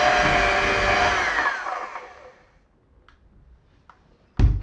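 Electric hand mixer running steadily as its beaters work crumbly cookie dough in a glass bowl, then switched off about two seconds in, its motor whine sliding down as it spins to a stop. A few faint clicks follow, then one sharp knock near the end.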